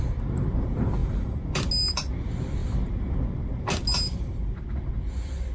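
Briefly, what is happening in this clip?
Battery spot welder firing on 18650 cells, tacking nickel connector strip.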